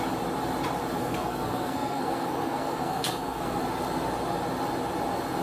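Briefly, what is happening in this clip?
Surgical suction vacuum running with a steady hum, drawing off the plume while the nail matrix is lasered; faint ticks come now and then.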